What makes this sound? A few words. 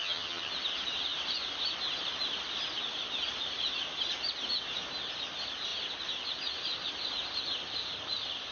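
chicks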